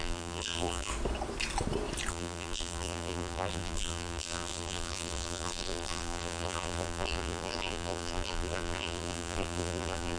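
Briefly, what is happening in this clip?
Chewing and biting into a fried cheese ball.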